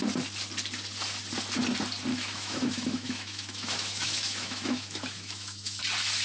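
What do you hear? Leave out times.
Grapes in a cloth flour sack being trodden underfoot on a slanted board, squelching and crushing in irregular short bursts as the must is pressed out.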